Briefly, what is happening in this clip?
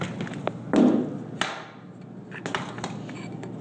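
A door being worked and pushed shut, giving sharp knocks and latch clicks.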